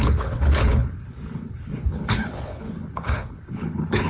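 Fingernails scraping a corrugated cardboard cat scratcher for about a second, then a few light, scattered scratches and clicks on the cardboard.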